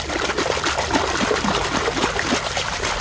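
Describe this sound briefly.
Running water splashing and trickling over a toy vehicle as it is rinsed clean, with many small gurgling drips.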